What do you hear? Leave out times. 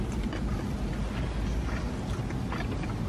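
Close-up chewing and biting of a fried chicken drumstick, with small wet clicks and crunches scattered throughout. A low steady hum sits underneath.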